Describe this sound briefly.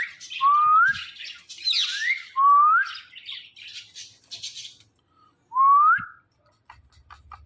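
Indian ringneck parakeets calling.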